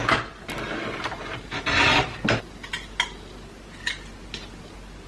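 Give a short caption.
Paper trimmer cutting card.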